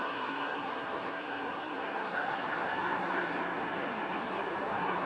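Boeing 747-400 freighter's four jet engines spooling up to takeoff thrust: a steady roar with a turbine whine that rises slightly in pitch about halfway through, growing a little louder as the takeoff roll begins.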